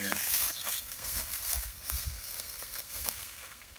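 Rustling and brushing of tall grass and pond weeds as a man steps down the bank and drags a snapping turtle in on its line, over a low uneven wind rumble on the microphone, with a few soft knocks.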